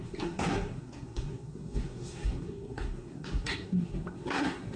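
Household knocks and soft low thuds as a barefoot boy walks across a wooden floor carrying a plastic clamshell of grapes; a sharper knock comes about a second in and the loudest one near the end.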